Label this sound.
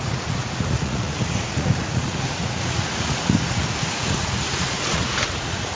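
wind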